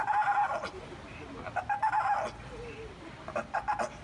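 Trained sea lion barking on the trainer's hand signal in a series of short, pitched calls, one about every two seconds.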